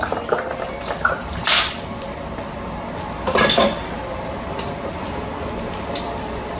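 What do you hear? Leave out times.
A spoon clinks against a ceramic mixing bowl as water is mixed into salt-cod fritter batter. There are a few sharp clinks.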